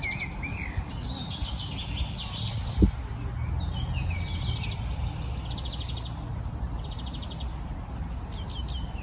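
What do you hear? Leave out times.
Songbirds singing and chirping in short repeated phrases throughout, over a steady low rumble.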